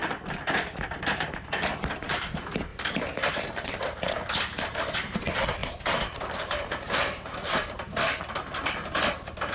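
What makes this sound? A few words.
footsteps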